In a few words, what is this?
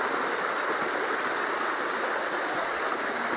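stream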